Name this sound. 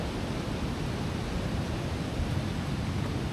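waterfall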